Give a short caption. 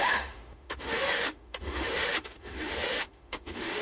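Flat file scraping along the steel tooth line of a back saw clamped in a saw vise: the saw is being jointed, the teeth filed down level to take off the old rip-cut teeth. One long stroke comes first.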